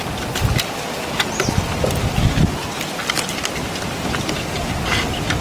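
Scattered light clicks and crackles of a thin plastic drink bottle, cut down into a fish trap, being handled as bread is pushed into it.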